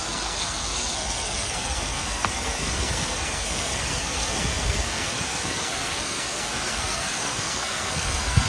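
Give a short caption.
Fountain jets splashing into a shallow pool: a steady hiss of falling water.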